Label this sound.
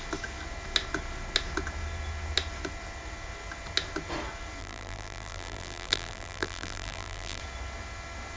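computer mouse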